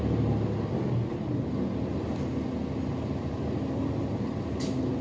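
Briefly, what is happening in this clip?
Engine of a 2020 New Flyer XD60 Xcelsior articulated diesel bus, heard from inside: it runs with a steady hum.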